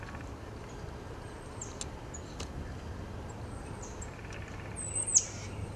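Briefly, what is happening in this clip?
Wild songbirds calling.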